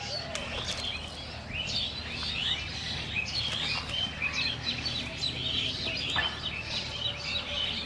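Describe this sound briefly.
Many small birds chirping and twittering.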